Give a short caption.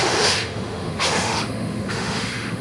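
Scrap metal being handled and set down.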